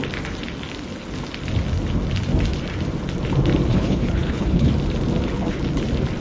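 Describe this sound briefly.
Steady rain with rolling thunder rumbling underneath.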